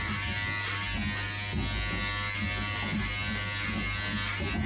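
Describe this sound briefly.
Corded electric hair clippers buzzing steadily as they cut a boy's hair, with occasional low bumps.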